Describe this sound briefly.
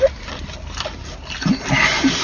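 Close-up eating sounds of a man chewing fried chicken tenders, with small clicks and smacks.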